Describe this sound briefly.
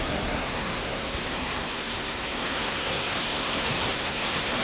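Small mountain waterfall cascading over rocks into a pool, heard up close as a steady, dense rush of water.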